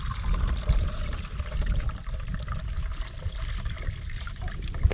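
Thin liquid poured from a metal bowl into a plastic bowl: a steady splashing trickle.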